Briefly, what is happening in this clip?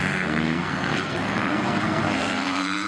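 MX2 motocross bikes racing on a dirt track, their engines revving up and falling back again and again as they accelerate, shift and pass.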